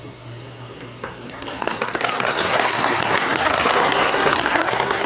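Audience applauding: clapping starts about a second in, builds quickly and keeps going strongly, over a faint steady hum.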